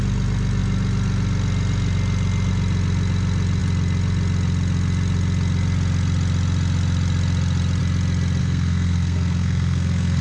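The BMW 335i's single-turbo N54 inline-six idling steadily.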